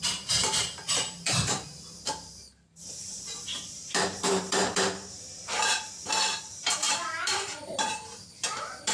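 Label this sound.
frying pan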